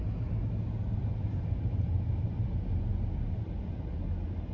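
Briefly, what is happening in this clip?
Steady low road and engine noise from inside a moving car's cabin.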